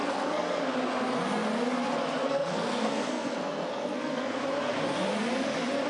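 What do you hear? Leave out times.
Several radio-controlled touring cars racing past, their motors rising and falling in pitch as they accelerate and brake through the corners.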